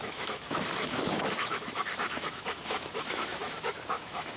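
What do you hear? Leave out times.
A dog panting steadily.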